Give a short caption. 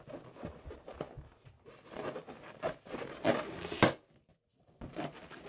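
Latex balloons being squeezed and scratched with fingernails, squeaking and crinkling, each stretch ending in a sharp pop.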